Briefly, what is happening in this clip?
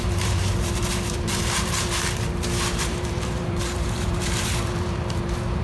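Bubble wrap rustling and crinkling as it is handled and pulled off a part, in many short crackly bursts, over a steady low hum.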